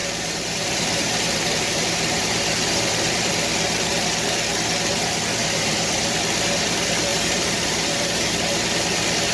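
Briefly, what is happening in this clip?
Circular sawmill running: its engine going steadily under the large spinning saw blade.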